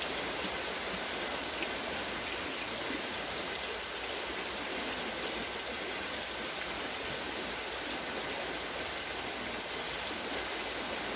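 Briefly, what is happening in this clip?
Wooden water-lifting bucket wheel turning, its buckets pouring and splashing water in a continuous, steady rush.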